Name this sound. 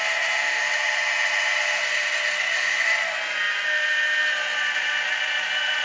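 blade sharpener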